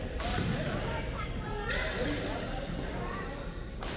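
Badminton rackets hitting a shuttlecock in a rally: two sharp smacks about a second and a half apart, with people talking throughout.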